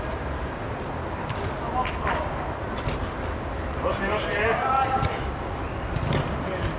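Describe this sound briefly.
Players shouting across an indoor football pitch.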